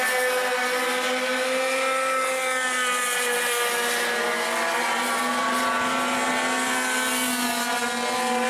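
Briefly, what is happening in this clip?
Several pocket bikes' small two-stroke engines racing at high revs. Their overlapping pitches rise and fall as the bikes accelerate out of and brake into the corners.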